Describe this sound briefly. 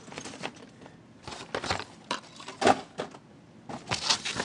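Lego bricks and models clattering and knocking as they are pushed and packed into a plastic storage box.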